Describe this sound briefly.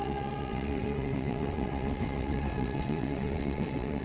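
LEW MXA suburban electric multiple unit heard from inside the passenger car.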